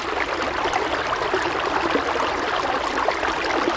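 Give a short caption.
Steady rushing water, an even sound with no rise and fall.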